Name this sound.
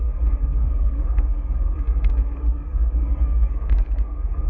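wind noise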